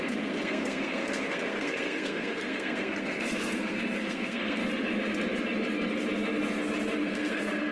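Lionel Vision Line CC2s 0-8-8-0 O-gauge model steam locomotive running on the layout, a steady rolling rumble with light clicks from the track. A low hum joins about five and a half seconds in.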